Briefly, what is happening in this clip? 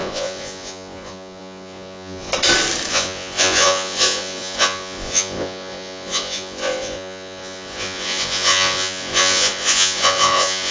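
Portobello mushroom caps sizzling in a hot cast iron skillet, with tongs and a spatula clinking and scraping against the pan.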